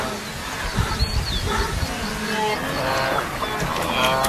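Wildebeest herd calling: repeated short nasal grunting calls from several animals, coming thicker toward the end, with a few low thuds about a second in.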